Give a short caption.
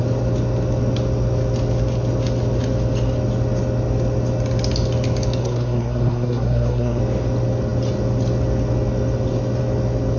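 A steady low hum, with faint soft scraping and small clicks from a knife slicing along a whole fish as it is filleted.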